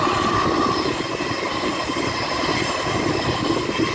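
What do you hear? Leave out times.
Passing passenger train, the BB 7399 electric locomotive hauling a rake of Intercités night-train coaches. A dense rumble of wheels on rail swells as it nears.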